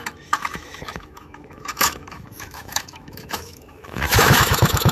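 Light clicks and knocks from the recoil starter, then about four seconds in a methanol-fuelled flathead Briggs & Stratton single-cylinder engine is pull-started and turns over with a rapid run of pulses without catching: it needs choke.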